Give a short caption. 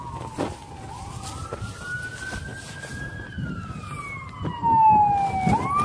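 An emergency vehicle siren wailing.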